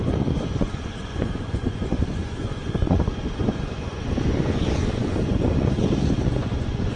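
Wind noise on the microphone of a camera riding along on an open moving vehicle, over steady road and engine noise.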